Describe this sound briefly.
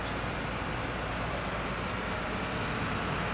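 SANY SCC550 crawler crane's diesel engine idling steadily, running on after a jump-start from a weak battery.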